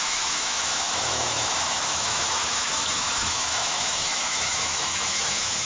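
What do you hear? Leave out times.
Handheld shower head spraying water onto a pug in a bathtub.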